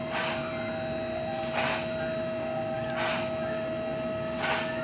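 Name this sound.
machine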